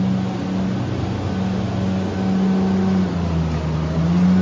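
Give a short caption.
Compact articulated loader's engine running steadily as it pushes a rubber scraper blade through manure slurry on a concrete barn alley.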